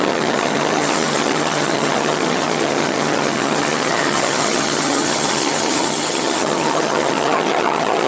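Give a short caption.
Eight-car Senboku Rapid Railway electric train (6300 series coupled with 6200 series) pulling out of the station: a steady running noise.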